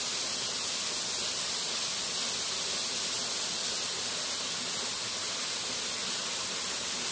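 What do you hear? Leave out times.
Steady rushing of river water, a loud, even hiss.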